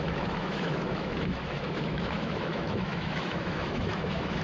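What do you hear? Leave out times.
Boat motor running under way, with wind noise on the microphone.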